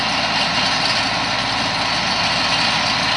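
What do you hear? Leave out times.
Heavy diesel engine of farm machinery running steadily at a constant speed, with no revving or change in pitch.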